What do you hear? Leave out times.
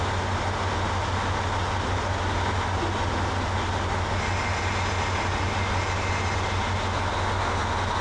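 KiHa 40 diesel railcar idling with a steady low engine hum.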